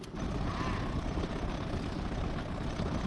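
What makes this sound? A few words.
fishing reel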